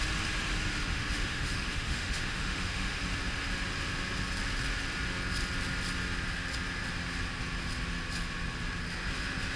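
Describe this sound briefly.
Ski-Doo snowmobile engine running steadily while riding.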